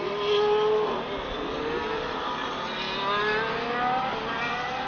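2022 Formula 1 car's 1.6-litre turbocharged V6 hybrid power unit heard from a distance, its engine note dipping briefly, then rising steadily from about one and a half seconds in as the car accelerates.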